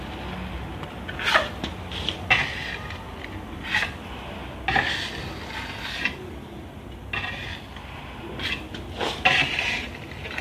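Metal putty knife scraping across a filled patch on a wall, smoothing off the filler in about ten short, irregular strokes.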